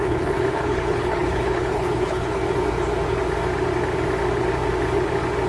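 A steady, unchanging low hum.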